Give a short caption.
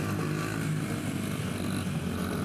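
Small mini bike and pit bike engines running steadily while being ridden on wheelies.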